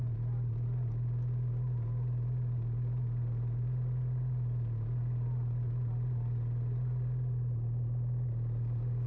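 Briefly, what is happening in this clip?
Snowmobile engine idling with a steady low drone that holds one pitch and level throughout.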